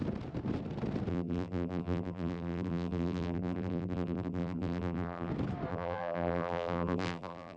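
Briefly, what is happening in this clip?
Mazda MX-5 roadster driven hard on a race track with the top down: its engine runs under heavy wind rush.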